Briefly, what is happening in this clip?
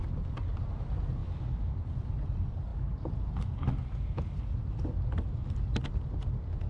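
A steady low rumble with scattered sharp clicks.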